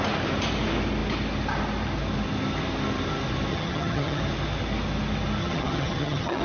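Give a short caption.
Kobelco midi excavator's diesel engine running, with the hydraulics working as the boom and arm swing out and the bucket lowers.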